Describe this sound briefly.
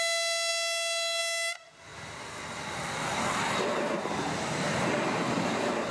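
Three coupled DB class 650 diesel railcars.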